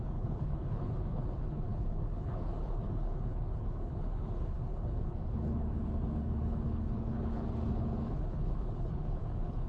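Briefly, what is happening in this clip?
Kenworth W900L big-rig diesel engine running under way, heard from inside the cab with road noise: a steady low drone whose note shifts a few times.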